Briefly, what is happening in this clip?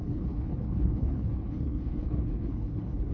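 Steady low rumble of a car driving along a country road, heard from inside the cabin: engine and tyre noise.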